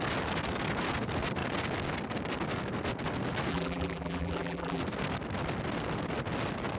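Steady rush of wind buffeting the microphone, with road noise from a moving vehicle underneath.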